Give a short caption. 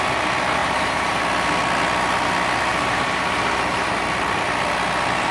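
David Brown 996 tractor's diesel engine running steadily on a fresh set of piston rings, after a successful cold start.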